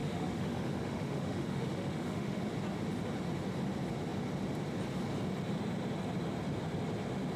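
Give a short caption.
Steady cabin noise of an Embraer 190 airliner in flight: the General Electric CF34-10E turbofans' low drone mixed with the rush of airflow, with faint steady high-pitched tones over it.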